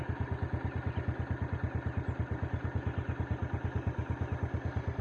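Motorcycle engine idling steadily with a quick, even beat.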